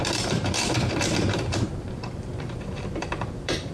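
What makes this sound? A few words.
ratchet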